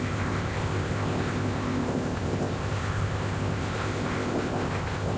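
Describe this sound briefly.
A small plane's engines at takeoff power, heard from inside the cabin: a loud, steady drone with a strong deep hum, through the takeoff roll and lift-off.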